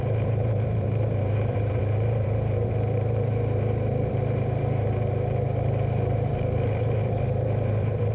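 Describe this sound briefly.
John Deere lawn tractor engine running at a steady speed while driving across the lawn towing a sprayer, a constant low drone with no change in pitch.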